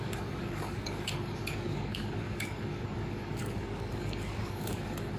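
Chewing of a crispy fried chicken leg: scattered faint crunches and clicks at irregular moments over a steady low hum.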